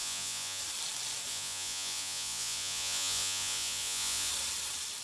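Masala-coated pomfret pieces frying in coconut oil in a nonstick pan, a steady sizzle as the pieces are turned over with a spatula. The sizzle fades out near the end.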